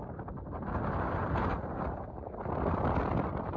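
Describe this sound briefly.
Gusty wind buffeting the microphone.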